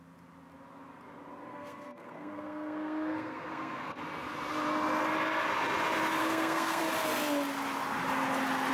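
BMW E30 325i's inline-six engine approaching at speed and passing by, its steady engine note growing steadily louder, then dropping in pitch as the car goes past near the end.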